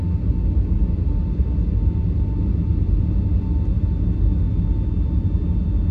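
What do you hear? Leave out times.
Boeing 757-300 cabin noise while taxiing: a steady low rumble with the engines' even whine at idle, no rise in power.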